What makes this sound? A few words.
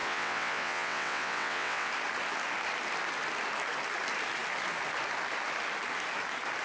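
audience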